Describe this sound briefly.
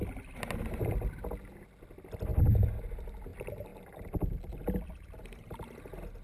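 Water sloshing and knocking against a kayak's hull as it is paddled, heard muffled through a GoPro dive housing mounted under the hull.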